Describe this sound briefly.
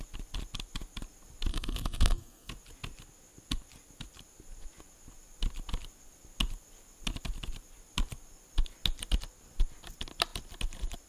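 Fast, irregular tapping and clicking on the keys of a low-profile HP keyboard, mostly the spacebar, in quick runs of key presses.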